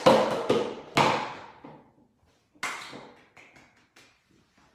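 Hard plastic objects clattering. Three sharp knocks with brief ringing come in the first second and a half, another comes about three seconds in, then a few lighter taps, as a thrown toy knife and knocked-down plastic cups strike and bounce.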